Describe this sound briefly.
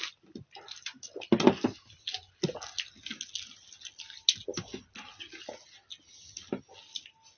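Wet, irregular smacking and squelching of people eating rice by hand: mouths chewing, and fingers mashing and scooping rice with fried vegetables on plastic plates.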